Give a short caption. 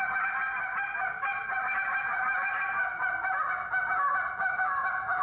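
A handheld goose call blown in a competition calling routine, imitating goose honks. It runs as a fast unbroken string of notes for most of the stretch.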